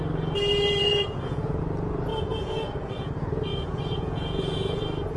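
Motorcycle engine running steadily at low speed, with vehicle horns honking over it: a loud honk about half a second in, then a string of shorter honks in the second half.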